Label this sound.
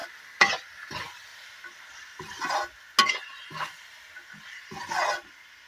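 spatula stirring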